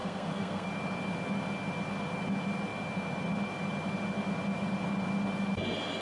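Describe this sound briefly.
Steady running noise inside a Yamagata Shinkansen (Tsubasa) carriage at speed: an even rumble and hiss with a low hum and a thin high whine.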